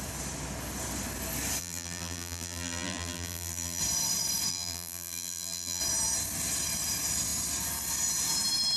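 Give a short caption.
Norfolk Southern diesel locomotive running past and moving away with a steady rumble.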